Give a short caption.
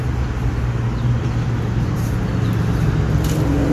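Outdoor ambience: a steady low rumble of road traffic, with a few faint bird chirps.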